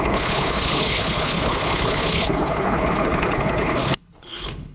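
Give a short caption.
Homemade drum sander running with a steady motor hum.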